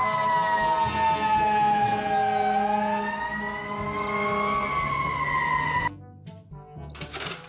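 Fire engine siren wailing: one long tone that slowly falls in pitch, climbs back up, holds, and cuts off abruptly about six seconds in.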